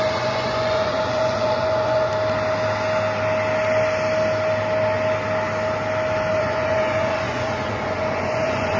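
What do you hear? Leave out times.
Jet airliner engines running: a steady high whine over a rushing noise.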